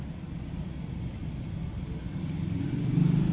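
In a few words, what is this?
engine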